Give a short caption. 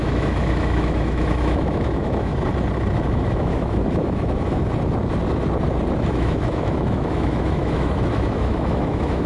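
Motorcycle engine pulling away.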